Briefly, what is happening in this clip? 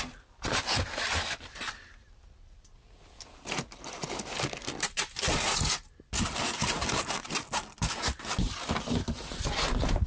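Handling noise from packing a parcel: polystyrene foam sheets and a cardboard box shifted, rubbed and scraped.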